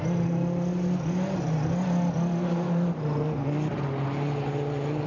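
Audi Quattro A2 Group B rally car's turbocharged five-cylinder engine held at fairly steady revs, its pitch shifting a little a few times and dipping slightly a little after two and a half seconds in.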